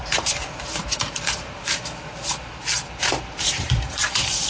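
A tarot deck being shuffled and handled by hand: irregular light snaps and clicks of cards.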